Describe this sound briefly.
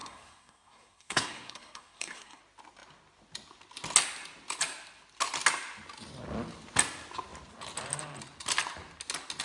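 Plastic manual meat grinder being handled and set down: an irregular run of sharp plastic clicks and knocks against the board and table.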